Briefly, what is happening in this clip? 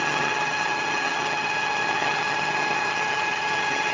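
Felder FB 510 bandsaw running steadily while its blade cuts through a large, dried wood burl fed through by hand.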